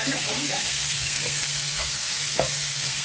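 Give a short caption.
Pork and mushrooms sizzling in a nonstick frying pan while being stirred and tossed with a plastic spatula. The frying hiss is steady, with the spatula scraping through the food and a few sharper taps against the pan.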